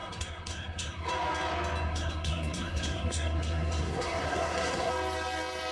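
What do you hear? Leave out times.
Railroad crossing bell ringing rapidly while an approaching freight locomotive sounds its horn in a series of blasts, mostly long with a couple of short ones.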